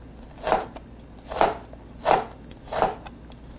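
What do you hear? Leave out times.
Knife slicing galangal root into thin matchstick strips on a plastic cutting board.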